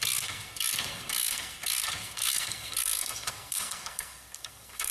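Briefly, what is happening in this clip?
Socket ratchet clicking in repeated strokes as it winds off a freed nut on the suspension arm's hub-end bolt.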